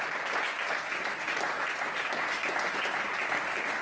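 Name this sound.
audience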